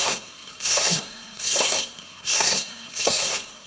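Small RC model servos whirring through their gears in short back-and-forth sweeps, about one movement every 0.8 seconds, driving their horns and pushrods at 100% travel.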